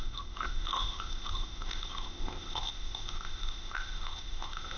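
Close-up wet chewing of soft Hubba Bubba bubble gum: irregular soft smacking clicks, with one sharp, much louder click about a second in.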